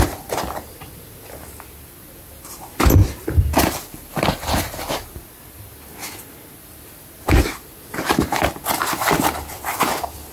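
Sneakers being handled on a pile of shoes: a few short dull thumps, the loudest about two and a half seconds in, with light rustling and knocking of shoes shifting against each other.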